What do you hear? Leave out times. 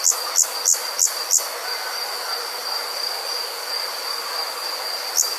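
Night insect chorus.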